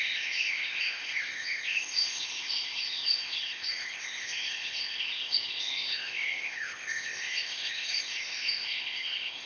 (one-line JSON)
{"title": "Goetheallee, Bad Berka, Deutschland - Dawn Chorus #8", "date": "2020-05-20 05:13:00", "description": "*Recording technique: AB\nThis is one of a compilation of field recordings conducted at Dawn in May 2020 in a German spa and wellness city of Bad Berka for the Citizen Science and Arts project \"Dawn Chorus\". Bad Berka is situated in the south of Weimar region in the state of Thuringia.\nThe Citizen Science and Arts Platform #DawnChorus is a project by BIOTOPIA (Bavaria’s new museum of life sciences and environment) and the Nantesbuch Foundation based in the Bavarian foothills of the Alps.\nRecording and monitoring gear: Zoom F4 Field Recorder, RODE M5 MP, AKG K 240 MkII / Beyerdynamic DT 1990 PRO.", "latitude": "50.90", "longitude": "11.29", "altitude": "274", "timezone": "Europe/Berlin"}